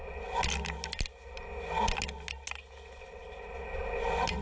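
CNC lathe turning a steel bar with a round chip-breaking insert: a steady machine hum and the hiss of the cut, which swells and fades several times. Irregular sharp clicks come from short broken chips flying off and striking the machine.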